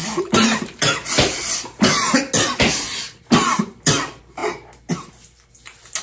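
A man laughing hard in short coughing bursts, about two a second, dying down toward the end.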